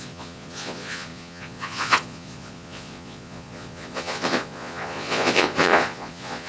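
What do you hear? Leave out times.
Cardboard shoe box being handled and opened: scattered scrapes, crackles and tearing sounds.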